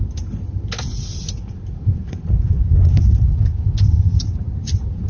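Road noise inside a Suzuki Swift hatchback's cabin while driving: a low rumble of engine and tyres, with scattered light clicks and rattles. The rumble grows louder from about two seconds in.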